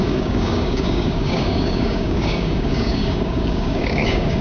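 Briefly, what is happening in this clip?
Wind buffeting the microphone of a camera on a moving bicycle at about 17 mph: a steady, loud low rush mixed with road noise.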